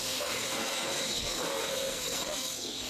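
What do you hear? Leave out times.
A drill spinning a brush pad over a fabric car seat, its motor note and scrubbing uneven as it is worked across the cloth.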